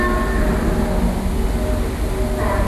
Songjiang Nanjing Station - Into MRT stations